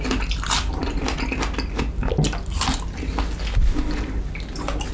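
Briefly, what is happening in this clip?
Close-miked, wet chewing of a fresh strawberry, with irregular juicy smacks and clicks of the mouth.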